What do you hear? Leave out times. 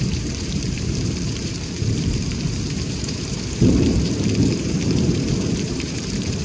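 Heavy thunderstorm rain falling steadily.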